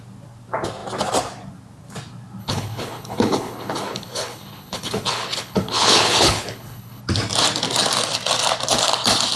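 Packaging being handled: scattered rustles and knocks as cables and a foam packing insert are moved, then dense crinkling of a plastic bag being pulled open around the unit in the last few seconds.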